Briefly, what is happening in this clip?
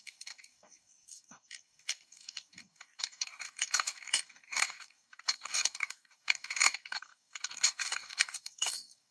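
Small metal objects being handled, clinking and rattling.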